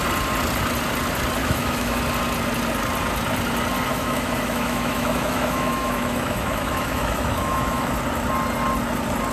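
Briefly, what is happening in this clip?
A Volvo semi truck backing up, its reverse alarm beeping at one steady pitch over and over, over the rumble of the running diesel engine.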